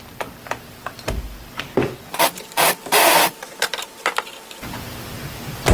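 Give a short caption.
Scattered plastic clicks, scrapes and rubbing as hands work at the back of a Kia steering wheel, pushing on the plastic release tabs that clip the driver's airbag in.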